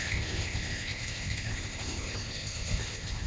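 Spinning reel being cranked steadily during a fish retrieve: a soft, even whir with no clicks, over a low wind rumble on the microphone.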